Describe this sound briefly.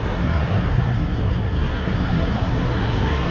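Wind and road noise on a camera riding along on a motor scooter: a steady, even, low rush.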